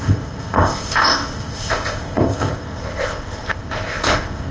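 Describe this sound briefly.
Kitchen items being handled and set down: scattered light knocks and clicks.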